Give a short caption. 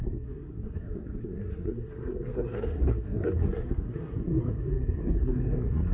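Heavy wind buffeting the microphone of a helmet camera on a mountain bike descending fast, a dense low rumble throughout, with scattered knocks and rattles of the bike over the rough cobbled surface.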